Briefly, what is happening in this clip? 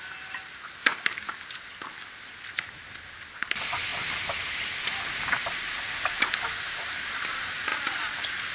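Tennis rally on an outdoor hard court: sharp racquet-on-ball strikes and ball bounces.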